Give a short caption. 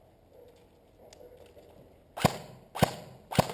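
Airsoft rifle fired in single shots: five sharp cracks.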